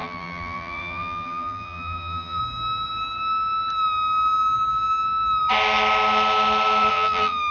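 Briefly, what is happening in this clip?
E-One fire engine responding under siren.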